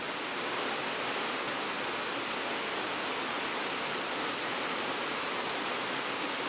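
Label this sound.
rain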